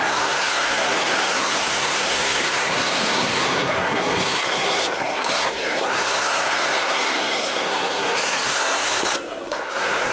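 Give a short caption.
Handheld butane gas torch burning with a steady hiss, its flame playing over freshly cast lead and a ladle of lead to keep the metal molten.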